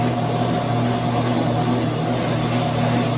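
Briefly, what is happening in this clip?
Motorized treadmill running with a steady mechanical hum over an even hiss.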